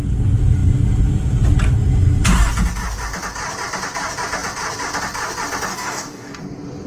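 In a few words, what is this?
engine cranking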